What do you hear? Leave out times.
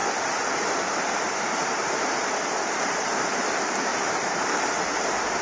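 River water rushing steadily over a riffle, a constant even wash with no breaks.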